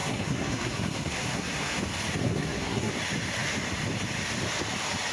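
Long Island Rail Road M9 electric multiple-unit train passing at speed: a steady rush of wheels on rail and car bodies going by, with wind buffeting the microphone.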